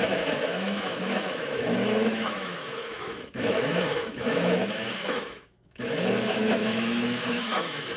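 NutriBullet personal blender running in pulses, its motor pitch wavering as it chops a thick, chunky mixture. It breaks off briefly about three and a half seconds in, stops for about half a second about two-thirds of the way through, then runs again.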